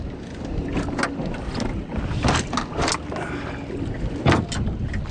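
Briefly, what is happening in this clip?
Wind rumbling on the microphone aboard a small fishing boat, with several short sharp knocks and clatters scattered through it.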